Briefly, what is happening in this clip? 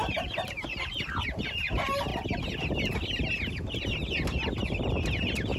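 A brood of young Indian game (Asil) chicks peeping continuously in rapid, short falling chirps.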